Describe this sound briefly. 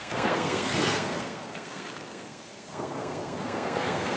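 Ocean surf.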